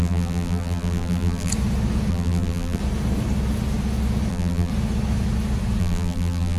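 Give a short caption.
Low, steady rumble of a thunderstorm.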